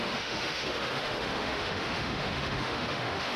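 Steady, loud rushing noise, like wind and road noise, in a vehicle that has just crashed and is slowing from highway speed. There are no separate knocks or engine tone in it.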